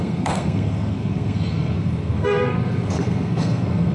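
A vehicle horn gives a short toot about two and a half seconds in, after a fainter brief tone, over a steady low hum, with a couple of sharp clicks.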